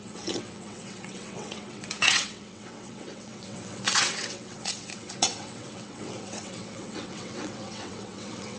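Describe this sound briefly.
Scattered clinks of a metal spoon against a ceramic plate and occasional crunches of a crisp cracker being bitten and chewed, over a steady low hum.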